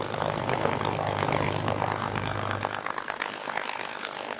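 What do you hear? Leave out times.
P-51 Mustang's Packard Merlin V-12 engine running steadily at taxi power with propeller noise as the fighter taxis past.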